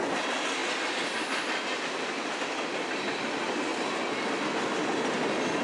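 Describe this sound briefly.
Freight train of tank cars rolling past close by: loud, steady rolling noise of steel wheels on the rails.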